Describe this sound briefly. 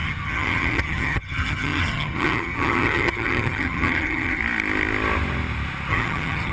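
Dirt bike engine ridden hard on a motocross track, heard from a helmet camera: its note rises and falls as the throttle opens and closes, with wind rush on the microphone and a few brief cuts in the sound.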